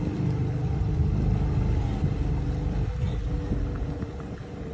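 Jet ski engine running steadily across the water, with a low rumble that fades over the last couple of seconds as the craft moves away.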